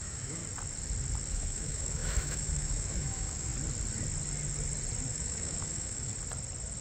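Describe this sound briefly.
Insect chorus trilling steadily at a high pitch.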